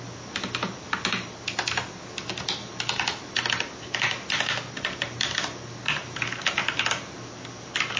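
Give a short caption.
Typing on a CoolerMaster Quickfire Rapid keyboard fitted with lubed Cherry MX Vintage Black linear switches, 62 g springs, a custom plate and thick PBT keycaps: a rapid patter of keystrokes.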